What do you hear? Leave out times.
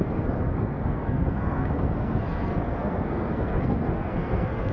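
A freight train and its diesel locomotives running, a steady loud rumble with a faint engine hum.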